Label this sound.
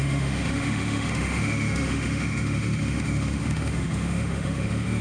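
motorcycle engine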